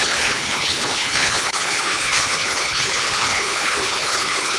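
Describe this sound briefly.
Angle grinder fitted with a sanding attachment, running steadily and sanding against wood with a continuous hiss.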